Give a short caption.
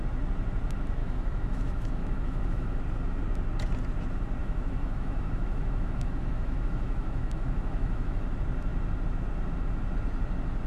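Steady low rumble and hiss of a car heard from inside the cabin, with a few faint ticks.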